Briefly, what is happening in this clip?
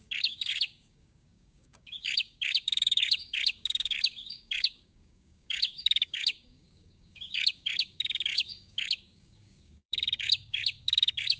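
Caged female prenjak, a small tailorbird-like songbird, calling in bursts of rapid, high chirping notes. The notes come in short phrases with brief pauses between them.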